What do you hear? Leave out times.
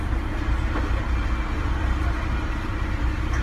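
Car engine idling, heard from inside the cabin as a steady low rumble.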